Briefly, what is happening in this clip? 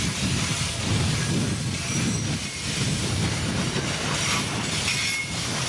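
Freight train wagons rolling past close by: a steady rumble of wheels on rail with uneven low clattering thumps and short, high wheel squeals.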